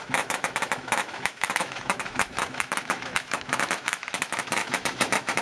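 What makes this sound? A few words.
firecrackers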